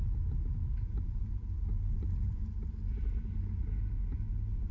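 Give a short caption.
Steady low rumble of wind buffeting the microphone of a camera carried on a moving bicycle, mixed with tyre noise on pavement, with a few sharp clicks scattered through it.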